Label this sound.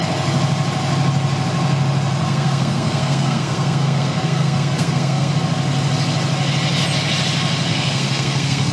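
diesel locomotive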